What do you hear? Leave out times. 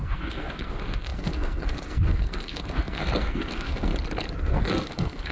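Footsteps on dry farm ground with rustling of clothing and gear against a body-worn camera.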